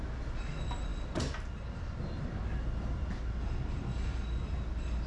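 Inside an MBTA Orange Line subway car running through the tunnel: a steady low rumble of the wheels and running gear, with a single sharp clack about one and a half seconds in.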